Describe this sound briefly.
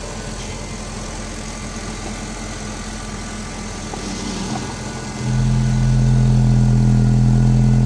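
A 2006 Honda Civic's 1.8-litre four-cylinder engine running steadily with the oil filler cap being taken off.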